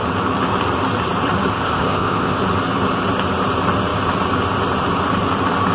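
Broth in a clay-pot hot pot boiling steadily, a continuous bubbling hiss.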